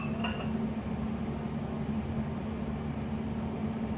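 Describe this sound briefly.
Something clinking against a glass bowl of dressing in quick, irregular runs, each tap ringing briefly.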